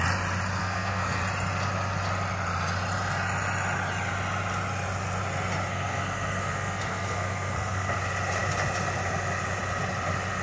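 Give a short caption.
John Deere tractor running steadily while driving a rotary cutter (bush hog) through the grass and brush, a constant low engine drone.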